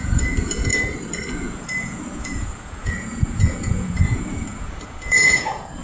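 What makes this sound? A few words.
spoon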